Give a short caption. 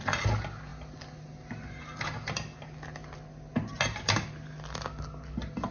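A metal spoon stirring food in a metal kadai, clinking and scraping against the pan in quick irregular clusters, over a faint sizzle.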